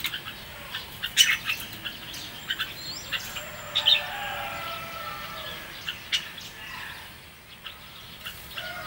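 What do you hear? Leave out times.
Red-whiskered bulbuls calling: scattered sharp, faint chirps, with a few short warbled phrases in between.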